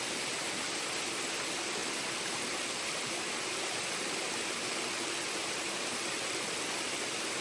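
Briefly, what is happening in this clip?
Shallow mountain stream running over rocks and small cascades: a steady, even rush of water.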